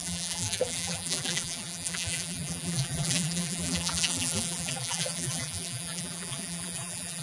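Kitchen tap running steadily onto a bathing cockatiel and splashing into a stainless steel sink, with irregular sharp spatters throughout.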